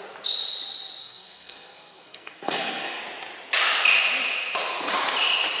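Badminton rally in an echoing hall: four sharp racket strikes on the shuttlecock, roughly a second apart after the serve, with brief high squeaks of court shoes.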